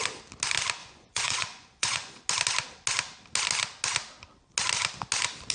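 Dry-fire trigger clicks from an AR pistol fitted with a Mantis Blackbeard, which resets the trigger after every pull so the rifle can be snapped again at once. About a dozen sharp clicks over six seconds, mostly in quick pairs with short pauses between, as the shooter moves from target to target.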